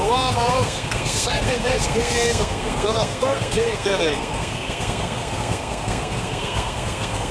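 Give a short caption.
Baseball broadcast sound: a steady ballpark crowd murmur.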